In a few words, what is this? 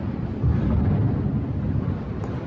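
footsteps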